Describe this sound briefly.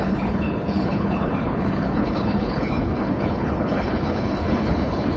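Roller coaster machinery running: a steady, unbroken rumble and rattle of steel on steel.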